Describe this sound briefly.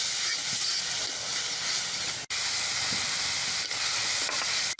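Hot oil sizzling in a wok while a metal spatula stir-fries the food, with many quick scrapes and clicks of the spatula against the wok.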